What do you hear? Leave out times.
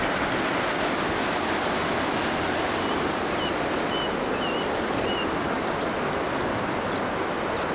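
Steady rush of flowing water.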